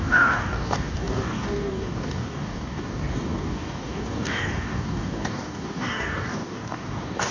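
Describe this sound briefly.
Crows cawing several times at intervals, over outdoor background with footsteps.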